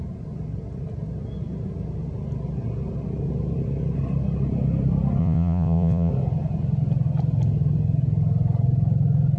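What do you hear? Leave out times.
Low, steady rumble of a motor vehicle engine, growing gradually louder.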